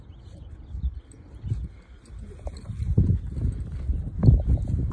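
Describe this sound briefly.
Heavy footsteps and movement of a large Holstein steer walking on grass.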